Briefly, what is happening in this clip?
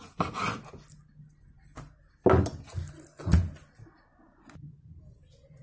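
Kitchen knife slicing raw chicken fillet on a wooden cutting board: a quick run of taps as the blade meets the board.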